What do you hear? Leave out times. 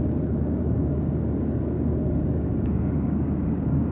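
Steady cabin drone inside a Boeing 737-800 in flight: a constant low hum from its CFM56 turbofan engines under an even rush of airflow.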